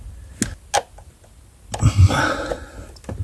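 Two light, sharp clicks about half a second in, then a short rustle and a few faint ticks: hand tools knocking against the bonnet-release cable fitting and plastic trim under the dashboard.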